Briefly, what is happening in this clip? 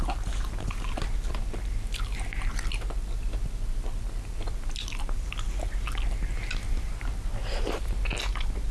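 Close-miked chewing and biting of food eaten by hand: scattered small clicks and crunches of the mouth on food, with a steady low hum underneath.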